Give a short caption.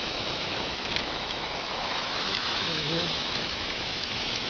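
VEX robot harvester's motors and treaded conveyor belt running, a steady whirring hiss as it drives forward collecting nuts.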